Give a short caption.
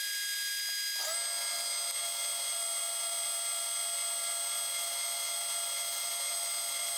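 Benchtop oscillating spindle sander running steadily with a whine.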